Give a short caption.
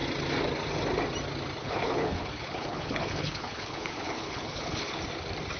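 Engine of a light goods truck running at idle close by.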